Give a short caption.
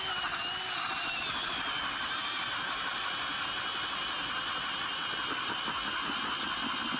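A few crunching footsteps on ice.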